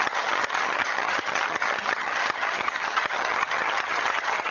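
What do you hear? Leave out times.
Audience applause: a few scattered claps.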